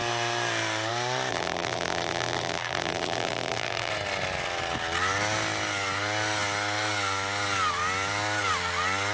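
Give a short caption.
Engine of a gas-powered ice auger running under load while drilling through lake ice.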